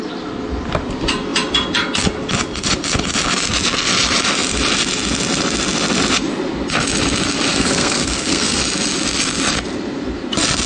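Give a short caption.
Stick (arc) welding with a coated electrode on steel pipe.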